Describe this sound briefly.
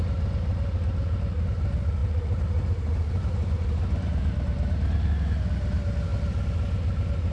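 Harley-Davidson Heritage Classic 114's Milwaukee-Eight 114 V-twin engine running steadily while riding. About four sharp clicks are scattered through it.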